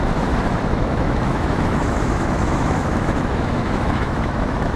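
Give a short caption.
Wind rushing over a camera mounted on a radio-controlled model airplane in flight.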